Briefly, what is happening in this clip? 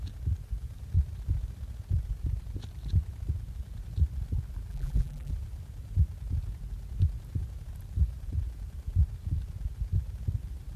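A person's heartbeat recorded close up through the chest, just after waking: a steady, regular run of low lub-dub thumps.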